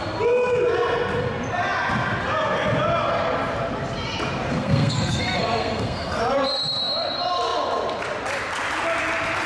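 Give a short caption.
Basketballs bouncing on a hardwood gym floor, with players and spectators shouting and calling out in an echoing hall.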